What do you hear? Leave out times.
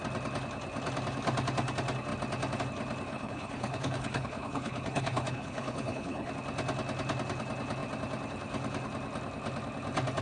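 Juki Exceed HZL-F600 sewing machine stitching fast and continuously during free-motion quilting: a rapid run of needle strokes over a steady motor whine.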